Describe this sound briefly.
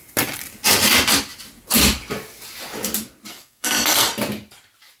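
Utility knife scoring abrasive sanding-belt paper along a straightedge: a string of short scraping strokes with gaps between them, and the stiff paper rustling as it is handled. The paper is only scored, not cut through, so it can be snapped along the line.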